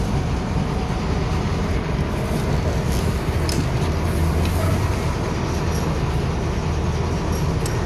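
Inside a LiAZ-5256.45 city bus: the steady low rumble of the engine and running gear heard through the cabin, with a couple of brief rattles about three and a half seconds in and again near the end.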